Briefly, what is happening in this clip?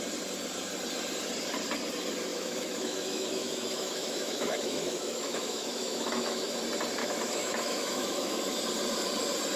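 Electric carpet scrubbing machine running steadily as it is pushed over carpet: a continuous motor hum with a brushing hiss, with scattered light clicks.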